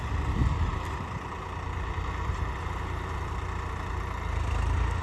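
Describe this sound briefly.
Swaraj 960 FE tractor's three-cylinder diesel engine running steadily under load while pulling a two-bottom reversible mouldboard plough through heavy soil.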